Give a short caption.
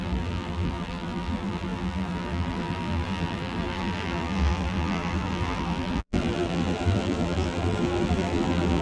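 Vögele Super 2100-2 tracked asphalt paver running while laying asphalt: steady diesel engine and machinery noise.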